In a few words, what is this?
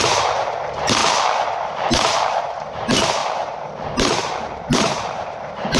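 pistol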